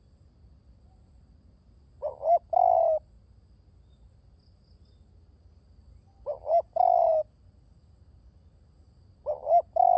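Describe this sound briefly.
Spotted dove cooing.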